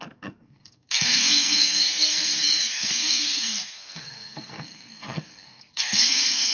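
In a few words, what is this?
angle grinder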